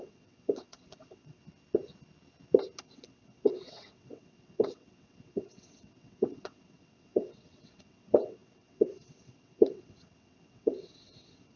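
A run of short, soft knocks, roughly one every second and fairly even, with a faint brief high squeak twice.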